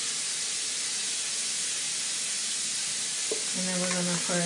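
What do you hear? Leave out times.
Chicken and broccoli stir-fry with its broth mixture just added, sizzling steadily in a hot pan while being stirred.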